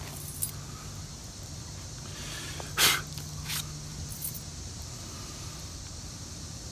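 Person kneeling and handling gear at a wooden stump: handling noises, with one short, loud scuff about three seconds in and two softer ones soon after, over a faint steady low hum.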